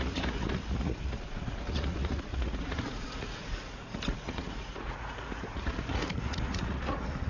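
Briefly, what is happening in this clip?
Wind buffeting the microphone of a mountain bike rider on a dirt trail.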